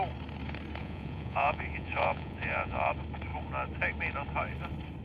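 Speech over a two-way radio, thin and crackly, in short phrases, over the steady low rumble of a moving vehicle's cab.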